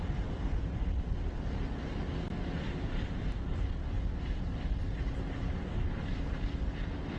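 Astra Rocket 3.3's first-stage engines burning in flight: a steady, noisy low rumble.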